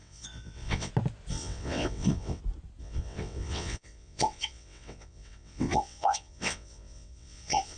Uncorking a bottle, pouring in a glass, manipulating a glass, man drinking while making noise, pouring
bottle, corkswrew, dink, fill, glass, mouth-noises, pour, pouring, water